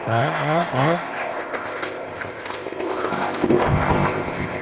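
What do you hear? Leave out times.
A dull gas chainsaw cutting at full throttle.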